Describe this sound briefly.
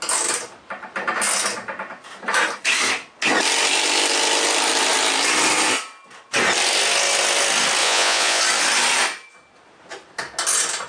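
Cordless drill driving screws to fasten a steel garage-door track bracket to a wooden block.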